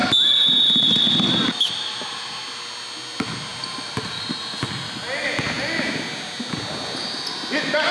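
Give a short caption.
A youth basketball game in a gym: the ball bouncing on the hardwood floor, with shouting voices from players and spectators.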